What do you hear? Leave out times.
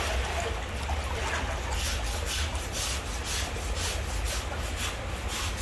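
A wooden-handled knife scraping and paring the edge of an elephant's back foot pad in repeated strokes, trimming off the ridge of pad that urine burn has separated.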